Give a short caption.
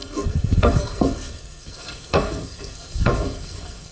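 Silicone spatula stirring whole spices in oil in a stainless steel pan.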